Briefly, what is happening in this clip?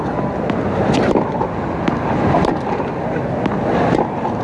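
Tennis ball hit back and forth in a long baseline rally on a hard court.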